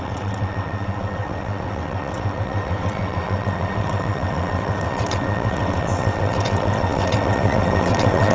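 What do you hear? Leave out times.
Four-axle diesel locomotive hauling a freight train on an approach, its engine a steady low throb with a whine that sets in and grows louder as it nears, and light clicks from the wheels.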